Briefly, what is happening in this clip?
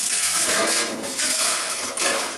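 Galvanized sheet steel being handled and folded on a hand-operated sheet-metal bending brake.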